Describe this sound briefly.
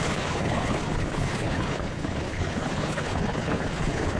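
Road traffic.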